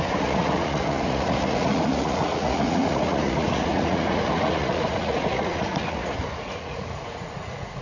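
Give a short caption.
Gatwick Express Class 442 electric multiple unit passing at speed.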